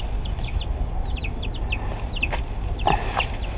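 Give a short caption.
Chicks peeping steadily.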